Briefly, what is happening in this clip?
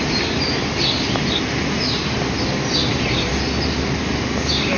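Birds chirping again and again, in many short high calls, over a steady low hum of outdoor background noise.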